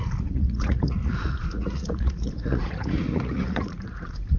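Wind buffeting the microphone over water lapping at a kayak hull, with scattered small knocks and clicks from hands unhooking a small fish.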